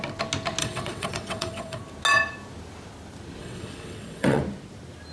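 A silicone whisk beating yogurt and water in a glass bowl, a quick run of light ticks for about two and a half seconds. Then a single sharp clink that rings on as the whisk is knocked against the glass bowl and left in it, and a dull thump about two seconds later.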